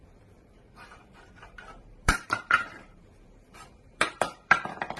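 Small house-shaped Christmas ornaments clinking and knocking against a wooden tabletop as cats paw at them: faint ticks, then a series of about six sharp clinks.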